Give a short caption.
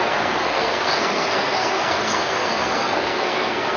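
Fast-flowing river water rushing steadily as one continuous, even wash.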